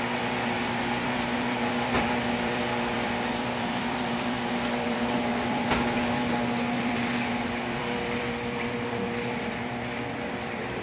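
Indoor hallway ambience: a steady electrical hum under a background hiss, with a faint knock about one and a half seconds in and a sharper click about five and a half seconds in.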